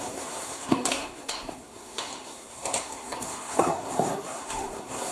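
Scattered light clicks and taps, about one every half second to a second, with soft rustling, as pasted wallpaper is handled and worked down behind a steel panel radiator with a wire-handled radiator roller.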